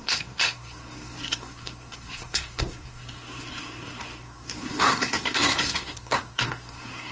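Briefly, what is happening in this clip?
Small steel bolts and hardware clinking and rattling as they are picked out and handled, with a few stretches of rustling.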